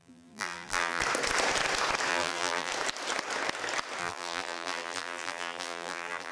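Audience applauding, starting suddenly about half a second in and cutting off abruptly near the end.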